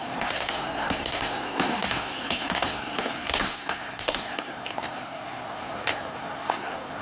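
Hand hammer strikes on stone blocks during stone cutting: sharp, irregular metallic clinks, often two or three close together. The strikes come a few times a second, then thin out to two single clinks about four and a half seconds in.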